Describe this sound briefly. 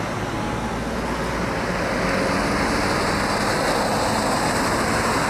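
An ambulance driving past.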